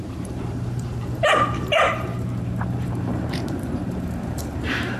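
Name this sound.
dog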